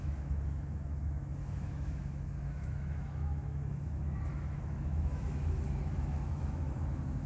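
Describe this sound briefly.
Steady low hum with a fluctuating low rumble under it: background room noise in a large shed. The locomotive is cold and silent.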